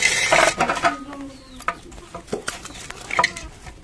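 Hand mixing and rubbing flour dough in a stainless steel bowl, a rough scraping rush in the first second followed by scattered light clicks of fingers and bowl.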